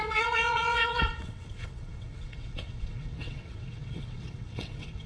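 A cat's single long meow, held at a steady pitch for about a second and a half at the start, ending with a faint knock; then quiet room tone.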